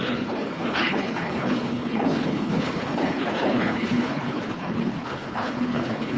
SBG, El Vilar - Granja de cerdos